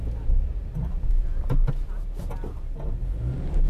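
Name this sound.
car engine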